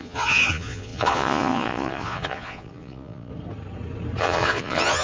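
A car tyre rolling over plastic gel-bead air fresheners, crushing them with a crackling crunch; after a short lull, the tyre crushing a plastic tray of eggs, shells cracking and plastic crackling.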